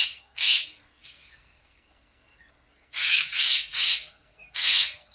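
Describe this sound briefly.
Racket-tailed treepie calling: a long run of short, harsh calls, repeated in tight clusters of two or three.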